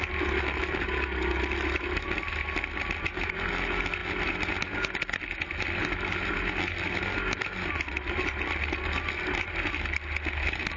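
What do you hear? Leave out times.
Honda 50cc single-cylinder four-stroke dirt bike engines (an XR50R and a CRF50) being ridden, the engine pitch rising and falling with the throttle.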